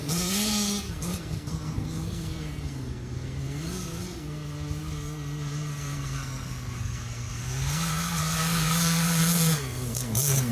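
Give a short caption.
1/5-scale Maverick Blackout MT RC truck's two-stroke petrol engine with a DDM Racing tuned pipe, revving up and down over and over as it is driven.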